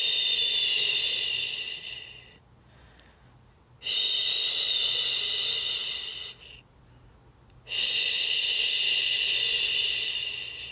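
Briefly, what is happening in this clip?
A woman shushing in long, repeated 'shhhh' hisses, the soothing shush used to settle a baby to sleep.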